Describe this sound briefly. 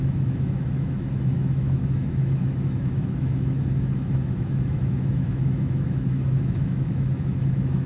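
Boeing 747-8 cabin noise with the GEnx engines at idle: a steady low drone with a constant hum, unchanging throughout.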